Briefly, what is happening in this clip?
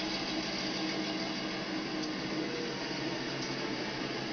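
Model freight train rolling slowly past.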